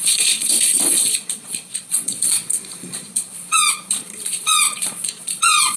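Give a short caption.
Pink rubber squeaky toy squeaking as a poodle bites down on it.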